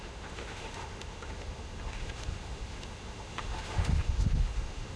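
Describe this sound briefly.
Kayak paddle strokes through floodwater over a steady low wind rumble on the microphone.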